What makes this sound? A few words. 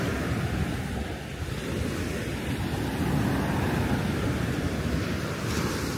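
ocean waves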